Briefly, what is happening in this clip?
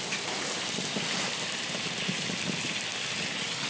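Water boiling in a cast-iron skillet over a wood-pellet gasifier fire: a steady hiss with small scattered crackles and pops.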